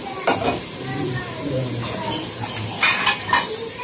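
Metal kitchen utensils clinking and scraping against aluminium pots at a gas stove, over a steady hiss. A sharp clink comes about half a second in, and the loudest clinks come in a quick cluster near the end.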